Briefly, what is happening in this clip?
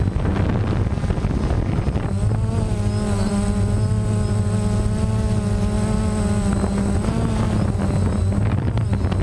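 DJI Phantom quadcopter's electric motors and propellers buzzing in flight, heard from the camera mounted on it. The pitch of the buzz wavers and shifts, and a thin, steady high whine runs underneath.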